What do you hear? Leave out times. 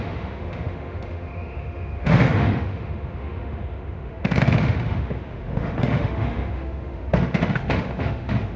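Skyscraper fireworks display going off in a dense barrage: quick runs of sharp bangs and crackling.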